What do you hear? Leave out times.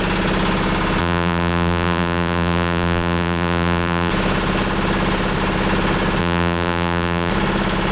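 Small engine driving a hydraulic seaweed press, running steadily.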